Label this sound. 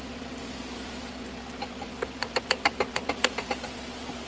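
hammer and chisel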